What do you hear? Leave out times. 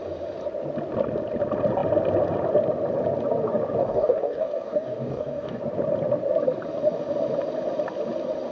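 Steady underwater ambience: gurgling, bubbling water over a low drone.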